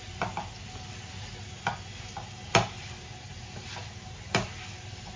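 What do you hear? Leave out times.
Wooden spatula knocking and scraping against a nonstick frying pan as pan-fried potato slices are tossed with dry spices: irregular sharp knocks over a steady low frying sizzle.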